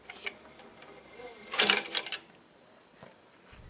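Light metallic clicks and a brief rattle from the clutch cable and its fittings being handled at a BCS two-wheel tractor's clutch lever, with a few small clicks at first and a louder cluster about two seconds in.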